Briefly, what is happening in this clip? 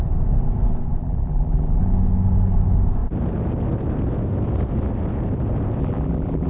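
Car driving at highway speed.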